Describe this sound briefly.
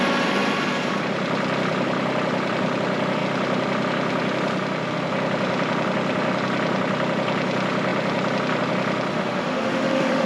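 Compact farm tractor engine running steadily while the tractor carries a round hay bale on its front loader.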